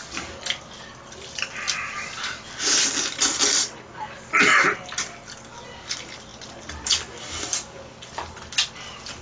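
Eating jjajangmyeon (black-bean noodles) with chopsticks close to the microphone: wet slurping and chewing with small clicks throughout. There is a longer noisy slurp about three seconds in, and the loudest sound is a short burst about four and a half seconds in.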